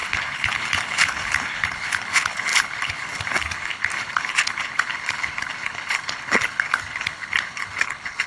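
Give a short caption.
Audience applauding.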